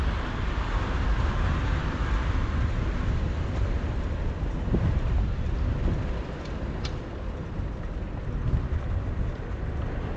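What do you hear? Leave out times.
Wind rushing over the microphone of a moving bicycle, a steady low rumble, with city traffic around it.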